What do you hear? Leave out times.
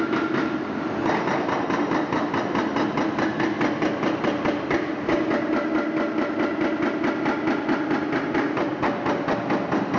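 Hydraram FX 680 hydraulic hammer on a Doosan DX 490LC-3 excavator pounding into rubble with rapid, evenly spaced blows.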